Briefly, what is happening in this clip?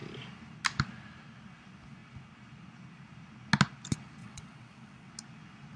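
Sparse single clicks of a computer mouse over near-silent room tone.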